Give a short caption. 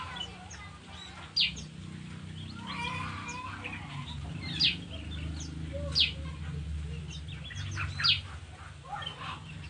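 Many small aviary birds chirping and calling in short, sharp notes that drop steeply in pitch.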